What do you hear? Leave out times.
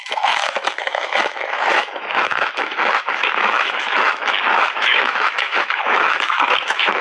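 Ice chips coated in matcha and milk powder being bitten and chewed close to a clip-on microphone: a dense, unbroken run of crisp crunches and cracks.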